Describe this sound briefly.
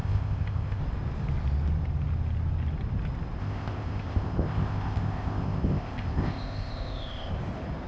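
Road traffic on a city avenue.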